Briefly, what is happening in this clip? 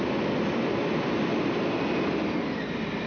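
Pierce ladder tower fire truck's diesel engine running to power the aerial's hydraulics while the boom and platform are deployed: a loud, steady mechanical drone with constant whining tones.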